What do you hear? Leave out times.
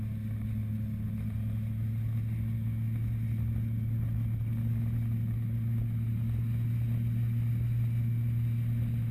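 Old moped engine running steadily under way, heard from on board as a loud, even hum.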